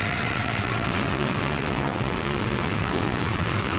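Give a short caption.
Intercity coach's diesel engine running as the bus rolls slowly past at close range: a steady, mostly low-pitched vehicle noise.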